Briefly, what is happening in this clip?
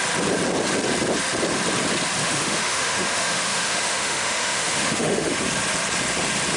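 Pontoon boat's outboard motor running steadily, with a thin steady whine over its hum. Wind gusts against the microphone come and go throughout.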